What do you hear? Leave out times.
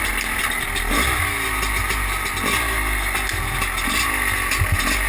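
Enduro dirt bike engine running at low revs as the bike creeps along and stops.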